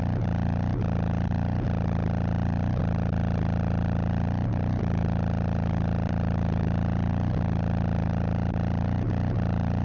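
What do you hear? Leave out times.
Car subwoofers playing a loud, unchanging low bass drone made of a few steady tones, with faint clicks now and then.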